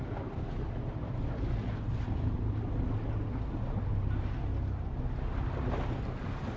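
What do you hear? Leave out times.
Motorboat under way: its engine runs with a steady low hum, over the rush of sea water and wind buffeting the microphone.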